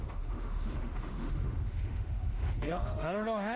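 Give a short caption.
Steady low rumble of wind on the microphone and sea noise around a small offshore fishing boat, with a few brief wavering voice sounds.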